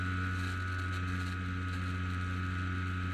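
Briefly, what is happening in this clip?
Small propeller plane's engine and propeller droning steadily in flight, heard from a camera mounted on the aircraft.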